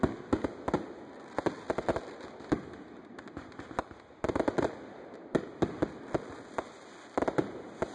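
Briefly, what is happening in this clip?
Fireworks display.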